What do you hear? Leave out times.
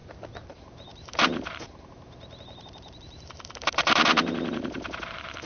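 Wild European rabbit growling as a threat at another rabbit.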